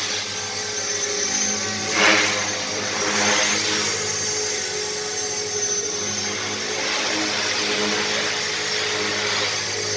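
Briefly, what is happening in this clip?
Radio-controlled model helicopter in flight.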